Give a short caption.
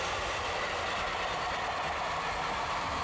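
Freight train of loaded hopper wagons hauled by an electric locomotive passing close by.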